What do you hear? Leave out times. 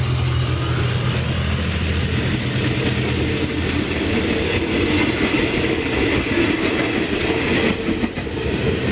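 GEK-class diesel-electric locomotive hauling a passenger train.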